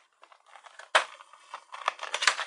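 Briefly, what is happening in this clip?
Cardboard collector-figure box and clear plastic blister tray being handled and unpacked: scratchy sliding and crinkling in irregular bursts.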